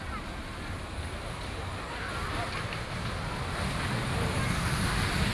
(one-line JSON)
{"title": "People's Park, Shanghai - in the park", "date": "2013-11-23 16:50:00", "description": "Mechanical sound Recreation Area, The play area in the park, Crowd, Cries, Binaural recording, Zoom H6+ Soundman OKM II", "latitude": "31.23", "longitude": "121.47", "altitude": "7", "timezone": "Asia/Shanghai"}